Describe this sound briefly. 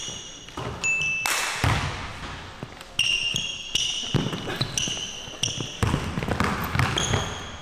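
Basketball bouncing again and again on a hardwood court, irregularly, with short high-pitched sneaker squeaks on the wooden floor in between.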